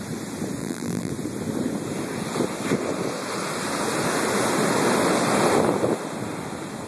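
Ocean surf breaking and washing up onto a sand beach, swelling to its loudest from about two and a half seconds in and easing off around six seconds. Wind is buffeting the microphone throughout.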